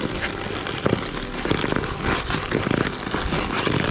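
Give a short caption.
Ice skates scraping and gliding on natural ice in repeated strokes, with sharp clicks from pole tips striking the ice.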